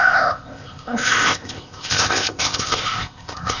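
A rooster crowing, its call ending about half a second in, followed by several irregular bursts of rustling and crinkling.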